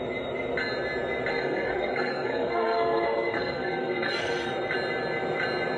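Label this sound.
model train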